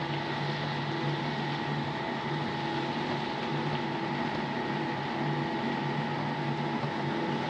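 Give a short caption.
Spindleless veneer peeling lathe running: a steady electric-motor whine over mechanical clatter.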